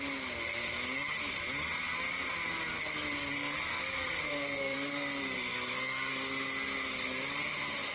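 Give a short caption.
Kawasaki X2 jet ski's two-stroke engine running under way, its pitch dipping and climbing several times as the throttle is eased and opened, over a steady hiss of spray and wind.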